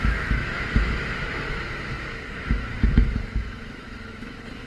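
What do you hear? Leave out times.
Yamaha Grizzly ATV's single-cylinder four-stroke engine running while riding.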